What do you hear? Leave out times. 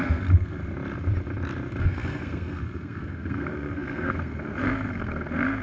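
Racing ATV engines idling and blipping their throttles on a starting line.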